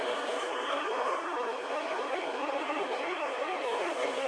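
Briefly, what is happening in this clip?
Radio-controlled Liebherr hydraulic excavator's pump and motors whirring steadily as it digs mud and loads a dump truck, with a low hum underneath.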